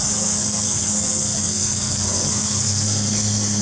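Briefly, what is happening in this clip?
Steady high-pitched insect buzzing, an unbroken chorus of insects.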